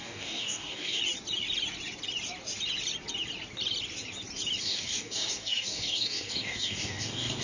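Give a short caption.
A flock of budgerigars chattering and chirping all at once: a continuous, dense warble of many small parrot voices.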